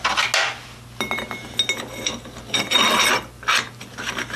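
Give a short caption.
Screwdriver tip scraping and chipping welding slag off a fresh weld on a steel block, in short metal-on-metal strokes.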